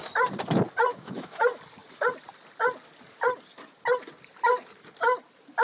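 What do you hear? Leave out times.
A dog barking over and over in short, high barks.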